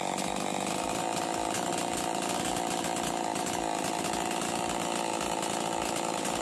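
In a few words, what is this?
brush cutter engine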